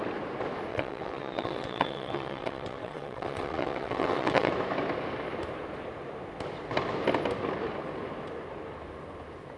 Rende 2nd Rd., Bade Dist. - Firecrackers and fireworks
Firecrackers and fireworks, basketball, Traffic sound, lunar New Year
Zoom H2n MS+XY
Bade District, Taoyuan City, Taiwan, 18 February 2018, 20:30